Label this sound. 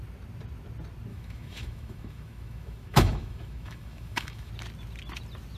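car door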